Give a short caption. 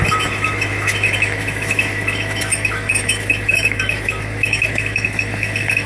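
Livestock yard ambience: bells jingling steadily.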